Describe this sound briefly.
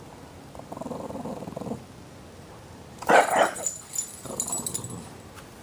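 A Boston terrier and a French bulldog growling in play while tugging a toy between them.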